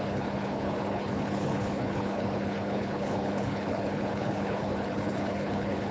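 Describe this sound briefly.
Flat rice noodles and carrots sizzling as they stir-fry in a nonstick frying pan, over a steady machine hum.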